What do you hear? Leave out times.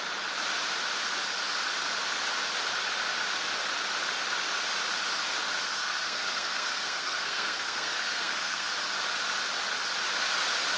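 Zenair 701 ultralight's engine and propeller running steadily in cruise flight, a constant drone with a steady high whine, under a loud rush of airflow.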